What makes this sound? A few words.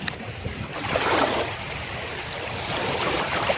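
water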